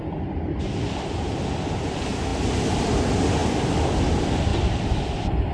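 Small sea waves breaking and washing up a sandy beach. The hiss of the surf swells about a second in and eases again near the end.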